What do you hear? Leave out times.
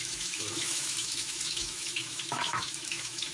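Food sizzling in hot oil in a wok.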